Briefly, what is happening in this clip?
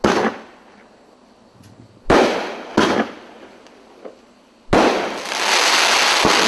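A 500-gram BM-5003 Sky Bomb firework cake firing shot after shot.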